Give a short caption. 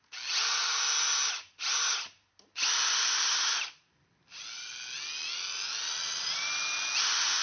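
Milwaukee M18 FUEL SURGE hydraulic impact driver run unloaded in four trigger pulls: three short bursts of whine.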